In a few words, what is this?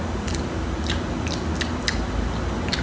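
chewing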